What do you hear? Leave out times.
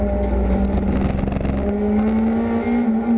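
Racing car engine heard from inside the cockpit, loud, its pitch climbing and dropping again and again as the car accelerates and slows around the track.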